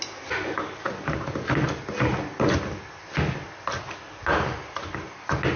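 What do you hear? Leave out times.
Kitchen knife chopping shredded chicken on a wooden cutting board.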